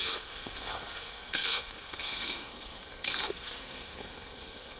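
Chicken pieces sizzling in a black iron kadai while a metal spatula stirs them. The spatula scrapes and knocks against the pan about four times, every second and a half or so, over a steady frying hiss.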